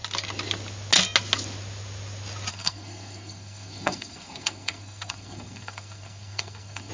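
Scattered light clicks and taps of small plastic parts as a FlySky GT5 transmitter's casing and steering-wheel assembly are handled and taken apart, the sharpest click about a second in.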